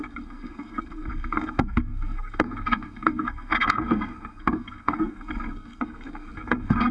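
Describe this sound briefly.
Water lapping and splashing against a kayak's hull as it is paddled along, with frequent small knocks, picked up close by a camera fixed on the bow.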